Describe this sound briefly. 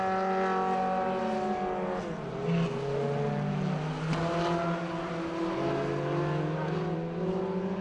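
Track cars' engines accelerating hard on a circuit, the pitch climbing and dropping back in steps as they change gear. The cars' engine notes rise and fade as they come past.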